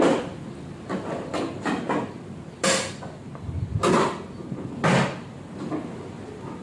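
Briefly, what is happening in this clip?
Knocks and thuds of a loaf of bread, its slices and a knife being handled on a cutting board.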